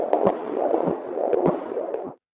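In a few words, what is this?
heartbeat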